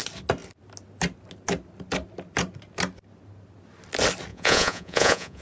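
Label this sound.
slime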